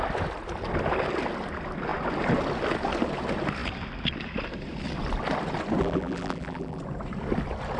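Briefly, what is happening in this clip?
Water splashing and sloshing as a retriever swims and wades through a pond, heard close up from a camera harnessed on its back.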